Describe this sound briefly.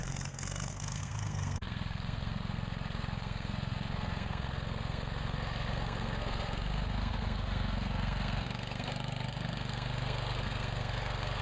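Small garden tractor engines running while pushing snow with front plow blades. The sound changes abruptly several times as one tractor gives way to another.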